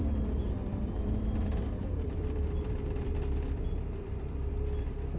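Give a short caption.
Optare Solo SR single-deck bus heard from inside the saloon.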